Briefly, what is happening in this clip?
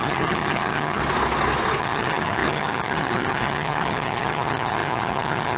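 Scania 4-series V8 truck running at low speed as it backs and turns its trailer, heard as a steady noisy rumble and rush with no speech.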